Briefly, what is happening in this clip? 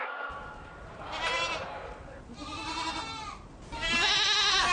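Livestock bleating: four quavering bleats one after another.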